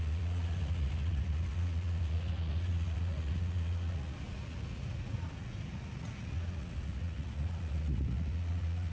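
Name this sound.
engine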